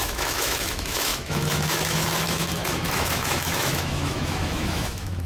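A crisp bag crinkling and crackling as it is pulled open and handled, dying down near the end.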